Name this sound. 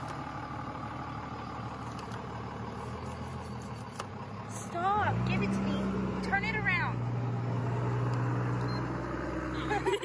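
car engine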